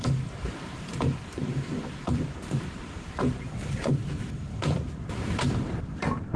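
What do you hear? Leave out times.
Sticks of firewood knocking and clattering as they are dropped onto a pile, about nine separate knocks at uneven intervals.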